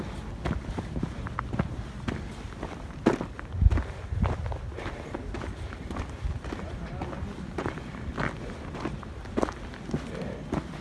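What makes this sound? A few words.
footsteps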